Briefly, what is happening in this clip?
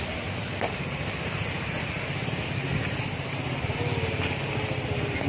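Soup boiling in an aluminium wok over an open wood fire: a steady low rumble and hiss.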